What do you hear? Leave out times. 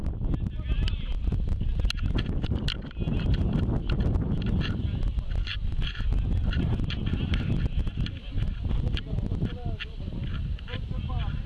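Wind buffeting the microphone with a loud low rumble and frequent crackles, under indistinct raised voices of players and spectators at a football pitch.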